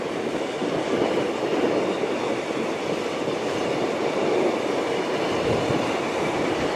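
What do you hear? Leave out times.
Renfe electric multiple-unit commuter trains running past on the line.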